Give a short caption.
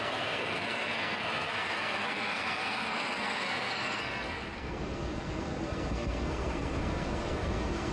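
Wheels of a model freight train rolling along the rails as its wagons pass, a steady whirring hiss.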